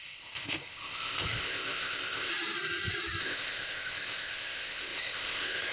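Small toy quadcopter drone in flight, its propellers whirring with a steady whine. There is a sharp click about half a second in, and near the end a loud rush of air builds up.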